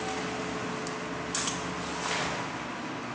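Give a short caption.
Inside a ThyssenKrupp hydraulic elevator car.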